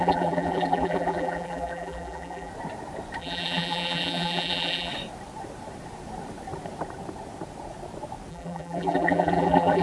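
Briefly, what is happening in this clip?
Scuba regulator breathing underwater, slow and even.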